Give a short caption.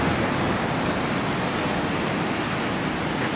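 Ocean surf washing against and around a concrete sea wall: a steady, even rush of moving water.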